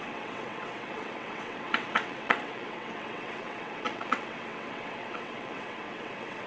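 Sharp light clicks of a small hand tool and parts being handled on a partly stripped Husqvarna 394 XP chainsaw: three about two seconds in and two more about four seconds in, over a steady low hiss.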